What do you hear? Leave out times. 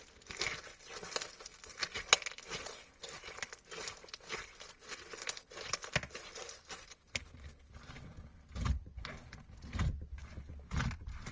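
Crunchy glitter slime studded with beads being squeezed, stretched and kneaded by hand: dense crackling and popping.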